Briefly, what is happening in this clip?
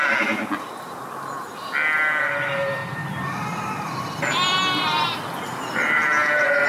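Sheep in a flock bleating, about a dozen separate calls from different animals scattered throughout, several of them quavering.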